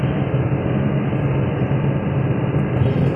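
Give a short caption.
Excavator diesel engine running steadily under load as the boom and bucket move, heard from inside the cab.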